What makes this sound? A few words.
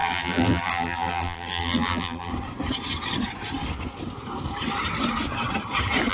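tractor engine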